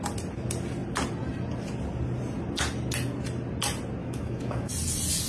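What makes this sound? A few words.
food preparation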